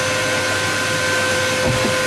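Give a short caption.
Vacuum cleaner running steadily: a constant rush of air with an even motor whine made of several steady tones.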